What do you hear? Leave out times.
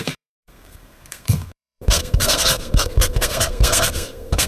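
Scribbling on paper.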